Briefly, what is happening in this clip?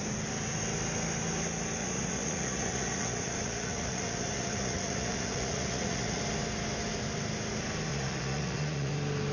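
Aerobatic biplane's piston engine and propeller running at power in flight, heard from inside the cockpit. The engine's note shifts a few times as the plane rolls through aerobatic manoeuvres.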